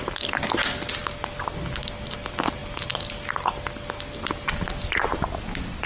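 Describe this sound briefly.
Striped toothpaste being squeezed from a pump dispenser into a crisp waffle cone.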